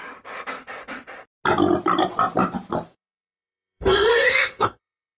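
Pigs grunting in a quick series, then one louder squealing call with a rising pitch.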